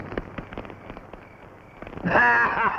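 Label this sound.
campfire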